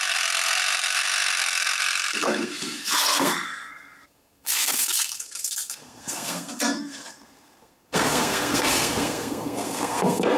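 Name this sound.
toaster oven timer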